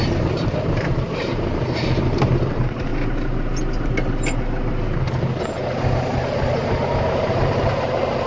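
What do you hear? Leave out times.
John Deere 6320's four-cylinder diesel engine running, heard from inside the tractor cab, its pitch shifting up and down as it works.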